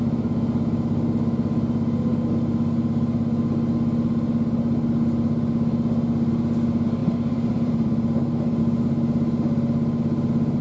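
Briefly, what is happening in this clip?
KiHa 40 diesel railcar's engine and running noise heard from inside the car: a steady, even drone as the railcar cruises at a constant speed.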